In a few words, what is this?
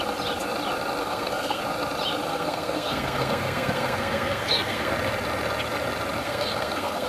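bird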